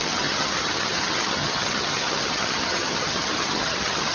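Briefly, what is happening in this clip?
Waterfall rushing into the pool: a steady, even hiss of falling water that does not let up.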